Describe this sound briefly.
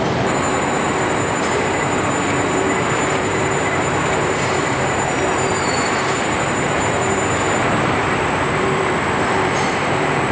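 Steady din of car-plant body-shop machinery and conveyors, a continuous noisy rumble and hiss with a faint hum.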